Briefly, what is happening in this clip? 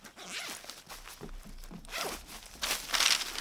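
Rustling and handling noises of fabric and gear, coming in irregular bursts.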